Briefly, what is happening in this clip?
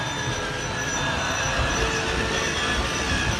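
Holiday Express toy train running along its track: a steady whir of the small motor and wheels rattling on the rails.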